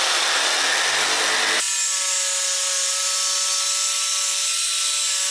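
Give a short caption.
Corded jigsaw running loud and steady as it cuts across a pine board.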